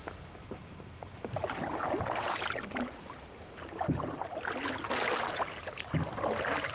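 Wooden canoe paddle working the water of a lake: repeated splashes and drips of the strokes, which start about a second in over a faint steady background. The sound cuts off suddenly near the end.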